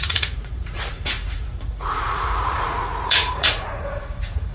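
Click-type torque wrench ratcheting briefly, then being pulled on a VR6 cylinder head bolt until it gives two sharp clicks about a third of a second apart, a little over three seconds in. The clicks are the wrench breaking over as the bolt reaches its set torque.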